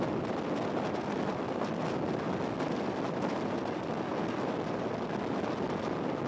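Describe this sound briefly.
ER2T electric multiple unit in motion: a steady, even running noise of the train, with no breaks or distinct knocks.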